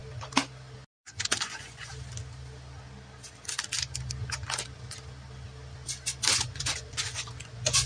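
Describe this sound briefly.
Scattered clicks and light taps of a spatula against a stainless-steel cooking pot as spices are stirred, over a steady low hum.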